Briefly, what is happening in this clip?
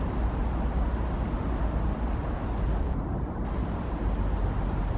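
Heavy rain falling steadily: an even, constant hiss with a low rumble underneath.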